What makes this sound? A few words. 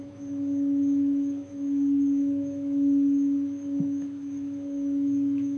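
singing bowl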